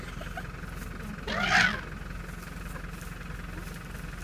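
An African elephant calf gives one short trumpeting squeal, rising then falling in pitch, about one and a half seconds in, over the steady low hum of an idling vehicle engine.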